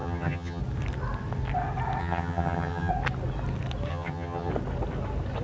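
A rooster crows once, faintly, for about a second and a half starting about one and a half seconds in. Around it are soft, scattered clicks of teeth biting kernels off a boiled corn cob.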